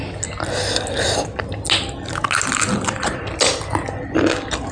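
Close-up eating sounds: a mouthful of rice and fish being chewed, with irregular wet mouth smacks, the loudest a little past the middle. There is also the soft squish of fingers mixing rice and fish by hand.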